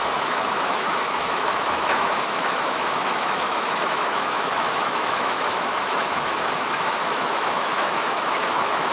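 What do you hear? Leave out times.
Steady heavy rain falling, an even, unbroken hiss with scattered sharper drop hits.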